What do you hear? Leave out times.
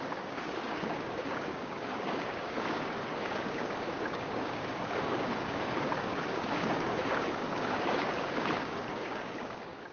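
Running water, like a river flowing: an even rushing that swells and eases slowly.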